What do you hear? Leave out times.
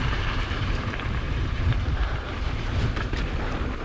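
Mountain bike riding fast down a loose gravel trail: a continuous rumble of tyres over stones with scattered clicks and rattles from the bike, and wind buffeting the microphone.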